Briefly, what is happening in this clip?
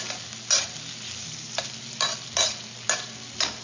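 Shrimp and diced carrots sizzling in oil in a stainless steel pan while a metal spoon stirs them, clacking and scraping against the pan.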